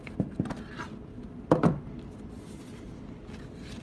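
Paper and cardboard being handled as a booklet and papers are lifted out of a knife's presentation box: a few soft clicks and taps, with one louder knock and rustle a little under two seconds in.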